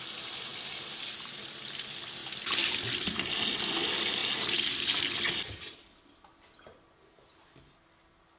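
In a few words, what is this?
water tap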